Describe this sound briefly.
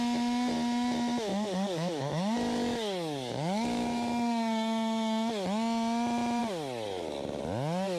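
Top-handle chainsaw revving hard, the throttle let off and squeezed again over and over, with stretches held at full speed in between.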